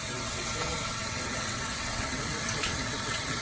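Water from a salon shampoo-bowl hand sprayer running steadily over hair and into the basin, rinsing out hair lightener. A single brief click comes a little under three seconds in.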